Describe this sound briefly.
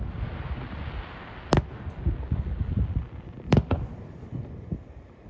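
Aerial firework shells bursting.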